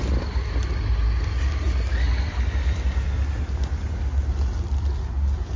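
Traxxas TRX-4 RC crawler trucks driving through a shallow stream, with a faint electric motor whine that rises about two and a half seconds in over water and wet-leaf noise. Near the end a louder splash and rustle as one truck comes close.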